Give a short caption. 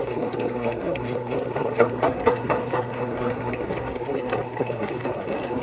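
Benchtop drill press running and drilling into a steel channel, a steady motor hum under the cutting noise.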